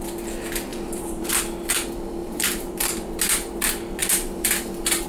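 A salt grinder twisted over raw chicken fillets, giving a run of crisp crunches, about three a second, starting about one and a half seconds in.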